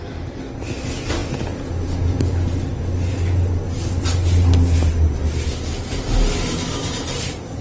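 Low hum of a thyssenkrupp passenger lift car travelling up one floor. The hum swells through the middle of the ride and eases as the car slows, with a short low thump near the end.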